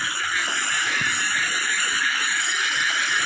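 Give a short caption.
Frog chorus: many frogs calling at once in a dense, unbroken stream of rapid calls, with a steady high tone above it.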